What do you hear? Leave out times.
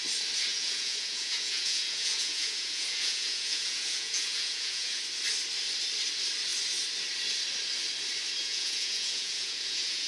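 Freight train's coal hopper cars rolling past close by: steady, hissing rumble of steel wheels on rail.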